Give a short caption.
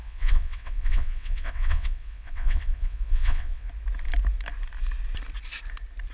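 Wind buffeting a helmet-mounted camera's microphone as a gusting low rumble, with crunching and scraping of snow in short crackles throughout.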